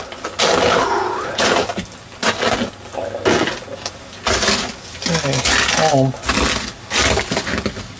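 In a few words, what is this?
footsteps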